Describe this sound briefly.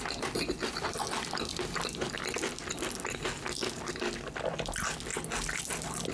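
Biting and chewing a crispy hash brown: steady crackly chewing, with several louder crunches from fresh bites.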